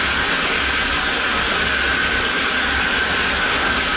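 High-pressure sewer jetter running with a Warthog rotating root-cutting nozzle in the drain line: a steady rushing hiss of water jetting, with a steady high whine through it.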